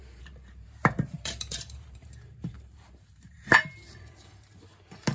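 Steel pliers and a removed brake caliper clinking and knocking together as the brake pads are worked loose: a handful of separate sharp metal clinks, the loudest a little under three and a half seconds in.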